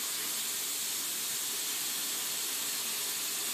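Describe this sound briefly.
Plasma cutter hissing steadily as its arc cuts through steel plate.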